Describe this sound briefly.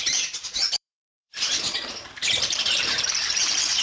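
Dense chorus of many caged small pet birds (lovebirds, budgerigars, cockatiels and finches) chirping and chattering at once, high-pitched and unbroken except for two brief dropouts.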